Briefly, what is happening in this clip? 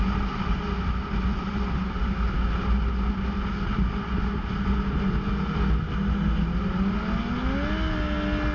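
2006 Yamaha YZF-R1's inline-four engine with a Yoshimura titanium exhaust, running at road speed under a heavy rush of wind.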